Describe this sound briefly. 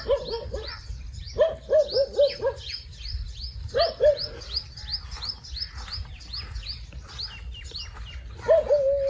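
Many birds chirping and calling.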